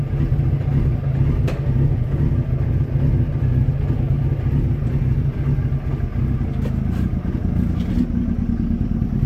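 Suzuki Hayabusa's inline-four engine idling steadily through an aftermarket Black Widow exhaust, a constant low drone with no revs.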